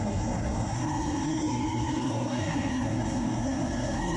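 FPV quadcopter's brushless motors whining, recorded by the camera on the drone. The pitch holds fairly steady, with small rises and dips as the throttle changes.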